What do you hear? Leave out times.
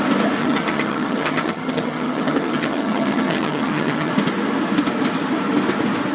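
A 7¼-inch gauge ride-on SD40-2 model locomotive running along the track, heard from the driver's seat as a steady mechanical hum.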